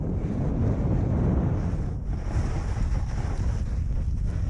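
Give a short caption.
Loud wind rushing over the body-worn camera's microphone as a skier picks up speed down a steep snow chute, mixed with skis hissing and scraping through the snow.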